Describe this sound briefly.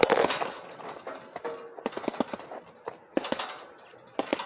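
Metal frame of a hanging punching bag knocking and rattling at a bolted joint as the bag is hit and shakes the whole stand.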